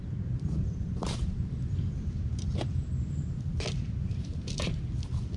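Outdoor ambience: a steady low rumble with four sharp ticks scattered through it, the loudest about a second in.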